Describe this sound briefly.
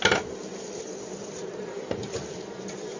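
Honeybees buzzing steadily at an opened wooden hive.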